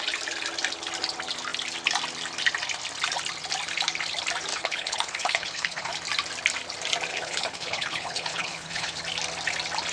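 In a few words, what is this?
pond water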